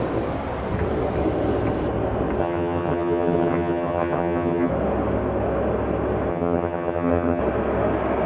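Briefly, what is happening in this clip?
The twin turboprop engines and propellers of a de Havilland Canada DHC-6 Twin Otter floatplane, heard loudly from inside the cabin as it runs on the water.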